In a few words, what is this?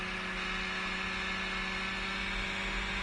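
aircraft engine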